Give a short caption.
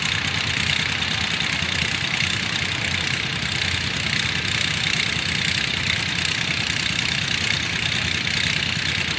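John Deere 60 tractor's two-cylinder engine idling, mixed with other tractor engine noise.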